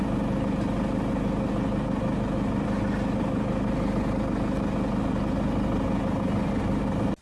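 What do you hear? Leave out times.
A motor vehicle engine idling at a steady, unchanging pitch.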